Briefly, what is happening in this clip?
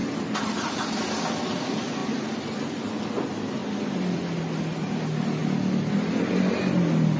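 Steady road traffic noise, motor vehicle engines running past.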